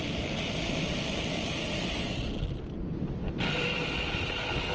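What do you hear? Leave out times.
Cordless electric ratchet running on a bolt in two long runs.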